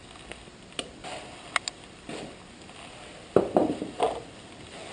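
Handling noise from a small metal chisel plane: a few light clicks, then a short cluster of soft knocks and rustling about three and a half seconds in, and another knock near the end.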